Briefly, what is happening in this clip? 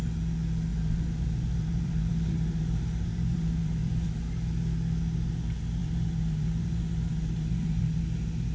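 A steady low mechanical hum with a strong low tone, unchanging throughout.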